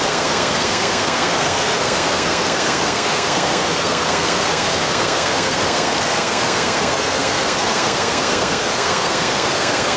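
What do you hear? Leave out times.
Floodwater pouring over a weir and churning through the rapids below it: a steady, loud rush of water.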